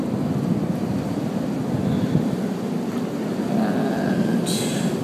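Steady rumble of ocean surf mixed with wind buffeting the microphone, with a brief hiss about four and a half seconds in.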